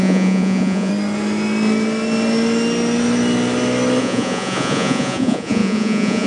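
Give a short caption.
Mini Miglia race car's A-series four-cylinder engine heard from inside the cockpit, working hard at high revs on a flying lap.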